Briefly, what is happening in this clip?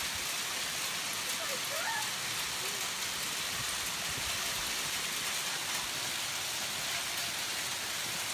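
Small hail mixed with rain falling steadily on a swimming pool and its concrete deck: an even, dense patter and hiss of pellets striking water and pavement.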